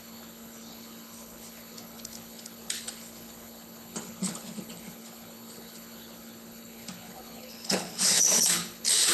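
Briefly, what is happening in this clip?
Small tools and parts clicking and clattering as they are handled.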